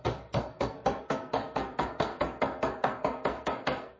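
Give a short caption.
Hammer striking a metal bracket on the workbench to bend it and get it fairly straight.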